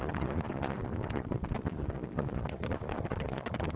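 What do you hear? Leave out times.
Wind buffeting the phone's microphone on a boat out on open water, a loud gusty rumble with constant irregular crackle, over a wash of water noise.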